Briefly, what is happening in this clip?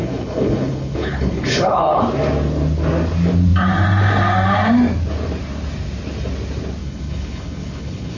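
A latex balloon being blown up by mouth.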